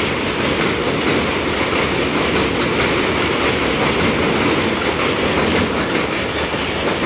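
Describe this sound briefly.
New York City subway train running past on the elevated tracks with a steady rumble and clickety-clack.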